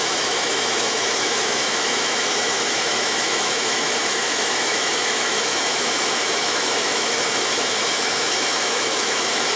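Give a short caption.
Dumore toolpost grinder running steadily at high speed.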